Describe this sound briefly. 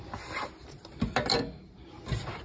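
Rubbing and knocking from someone moving about and handling things inside a small wooden camper, with a few sharp clicks.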